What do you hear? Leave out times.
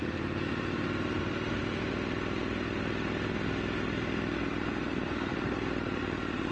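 Triumph Scrambler 1200 XC's 1200 cc parallel-twin engine running under way in traffic.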